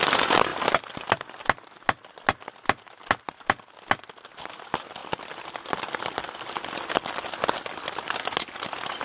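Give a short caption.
Rain falling on a tent or tarp shelter, heard as a dense crackling hiss.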